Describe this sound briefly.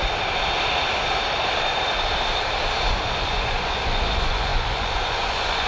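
Airbus A380's four turbofan engines on landing.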